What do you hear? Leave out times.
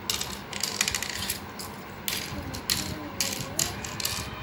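Cowrie shells dropping one by one into the cups of a pallanguzhi board, sown from pit to pit. They make a quick, irregular run of light clicks and clatters, mixed with the rattle of shells picked up from a pit.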